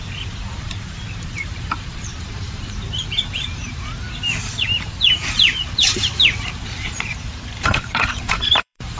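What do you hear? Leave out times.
Small birds chirping in runs of short, quick calls.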